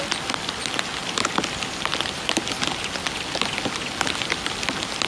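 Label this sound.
ticking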